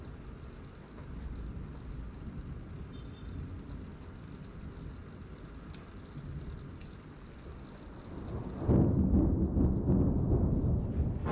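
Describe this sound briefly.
Thunder rolling over steady rain in a tropical thunderstorm.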